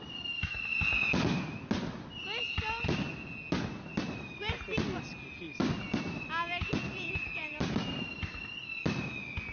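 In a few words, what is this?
fireworks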